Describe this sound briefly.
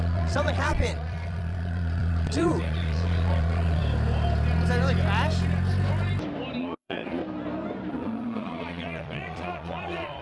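Drag-racing car engines running loud and steady at the starting line with people's voices over them.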